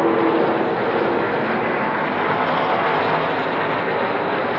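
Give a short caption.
Engines of NASCAR Craftsman Truck Series race trucks running on track, a continuous drone that swells and eases gently as the trucks go through the corners.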